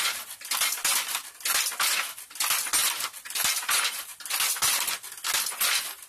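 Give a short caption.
Wooden hand loom being worked: the beater and shuttle clatter in a steady rhythm of sharp wooden knocks and clacks.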